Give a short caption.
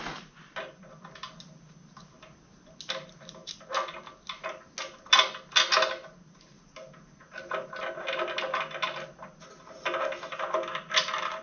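Ratchet wrench clicking in fast runs of strokes, tightening the 7/16-inch bolts that fasten a bench grinder's base to its stand.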